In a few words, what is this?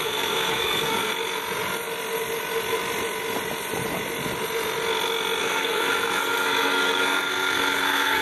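air blower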